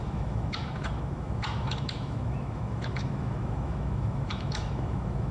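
About nine short, light metal clicks in small groups as a test bolt is turned by hand into a freshly installed Helicoil thread insert in an aluminum engine front case. The bolt won't go in quite right: the insert needs to go in further.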